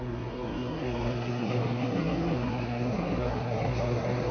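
Blower fan of a Gemmy inflatable Halloween pumpkin running steadily, a low hum under a rush of air.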